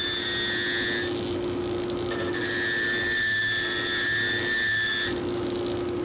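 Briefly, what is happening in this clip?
A cobbler's electric finishing machine runs with a steady hum while the edge of a new leather sole is trimmed against its wheel. A high whine rises each time the edge is pressed in, four passes in all.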